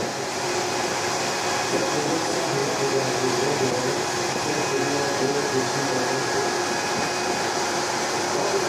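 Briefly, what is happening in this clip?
Steady, loud roar in a steamboat boiler room: the burner firing a large horizontal boiler, with blower noise and faint steady tones from the machinery.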